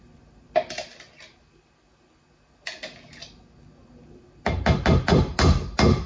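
A spoon scraping mashed banana out of a plastic container, with a couple of light knocks, then knocked sharply and repeatedly against the dish about four or five times a second near the end to shake the banana off.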